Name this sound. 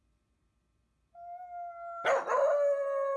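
dog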